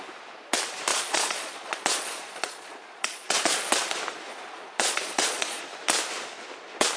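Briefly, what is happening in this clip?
Aerial fireworks display.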